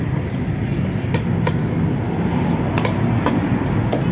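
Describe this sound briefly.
Butcher's knife knocking against a wooden stump chopping block while cutting up a raw chicken.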